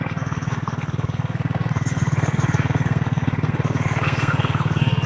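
A small engine running steadily, a low even drone with a fast regular pulse, with faint high chirps above it.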